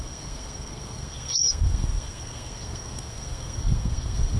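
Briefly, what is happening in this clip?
Meadow birds calling, northern lapwings among them.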